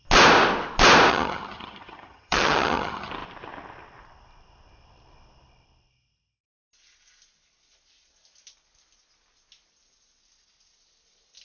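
Three pistol shots, two close together and a third about a second and a half later, each dying away in a long echoing ring. Several seconds later comes the steady hiss of a shower's spray, with a few drips.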